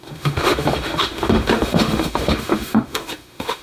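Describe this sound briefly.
Hands going through a box of unboxed items, searching for a missing pin: an irregular run of rustles, taps and knocks from packaging and merchandise being moved.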